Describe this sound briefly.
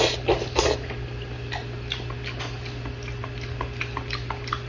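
A person eating spicy fish stew.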